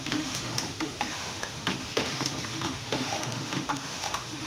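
A long metal spoon stirring a thick, starch-thickened sugar mixture in an aluminium cooking pot: the liquid swishes, and the spoon clinks and scrapes against the pot at irregular moments, several times a second.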